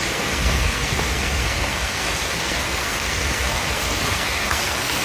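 Steady rain falling on garden plants, an even hiss, with a brief low rumble about half a second in and a single sharp click near the end.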